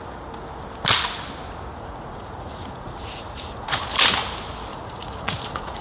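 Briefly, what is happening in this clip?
Dead pine wood cracking and snapping sharply as a dead leaning pine stem is pushed and broken off.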